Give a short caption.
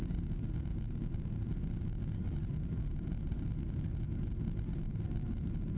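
Steady low engine and airflow noise of a jet airliner, heard inside the passenger cabin during the climb after takeoff.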